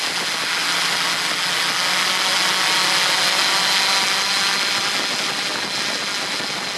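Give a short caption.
Multirotor camera drone's motors and propellers heard from its own onboard camera: a steady high whine over a broad rushing hiss, with slight shifts in pitch as the drone manoeuvres.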